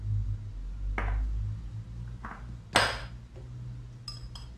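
Kitchen utensils clinking: a metal spoon knocking against dishes and spice containers while spices are measured out, about five sharp clinks, the loudest about three seconds in, over a low steady hum.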